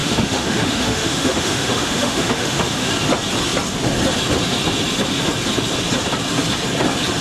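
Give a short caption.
BR Standard Class 7 'Britannia' two-cylinder Pacific steam locomotive running with its train: a steady hiss of steam over the rumble of the coaches, with the clack of wheels over rail joints.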